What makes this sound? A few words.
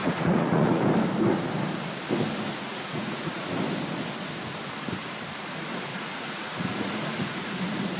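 thunderstorm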